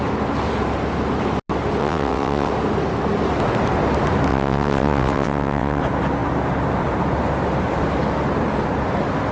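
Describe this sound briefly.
Steady wind rushing over the camcorder microphone and water washing past the hull of a sailboat under way.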